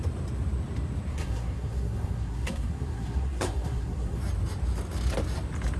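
A few sharp clicks from a Honda ADV 160 scooter's centre stand as a foot presses down on its lever, the loudest about three and a half seconds in, over a steady low rumble.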